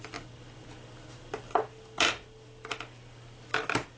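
Light clicks and knocks of thin painted wooden panels being handled and set down on a work board: a few separate clacks, the loudest about halfway through and a small cluster near the end, over a steady low hum.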